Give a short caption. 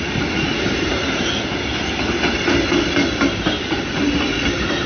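Freight train of flat wagons rolling past, steel wheels clattering over the rails in a continuous run of clicks.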